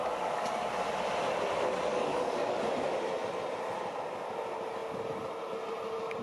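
SNCF BB 67000 diesel locomotive and its train passing at speed: engine noise and wheels running on the rails, loudest about one and a half seconds in and then slowly fading as it moves away. A steady hum stands out more in the second half.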